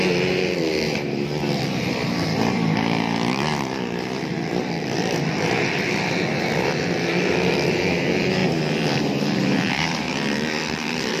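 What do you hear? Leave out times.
Several motocross dirt bike engines revving, their pitch rising and falling constantly as the bikes climb and accelerate.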